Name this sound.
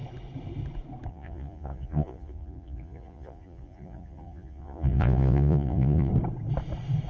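exhaled bubbles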